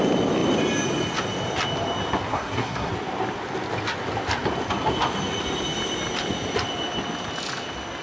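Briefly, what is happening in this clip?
Siemens Combino low-floor tram pulling away and passing close by.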